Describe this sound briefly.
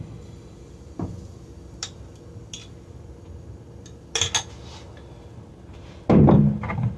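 Kitchen clatter: utensils, dishes and a frying pan being handled.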